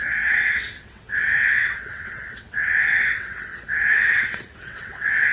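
Night-time animal calling: a raspy call about half a second long, repeated a little more than once a second, over a fast, high-pitched chirping of about five chirps a second.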